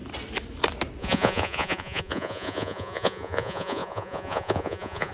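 Plastic snack pouches crinkling and rustling as they are handled and pushed back into a store shelf, in a run of small irregular crackles.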